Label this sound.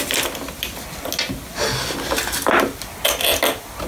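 foil wrapper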